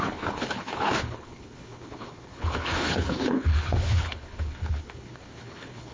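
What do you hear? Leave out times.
A cardboard box being opened by hand: the lid scrapes and rubs as it is lifted off, with scattered taps and soft thumps as the box and its molded pulp tray are handled.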